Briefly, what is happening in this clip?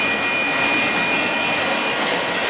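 Union Pacific double-stack container train's loaded well cars rolling past: a steady rumble and rattle of wheels on the rails.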